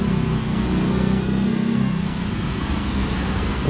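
Honda NC750X parallel-twin engine idling steadily at the roadside, its note easing down slightly in the first half-second.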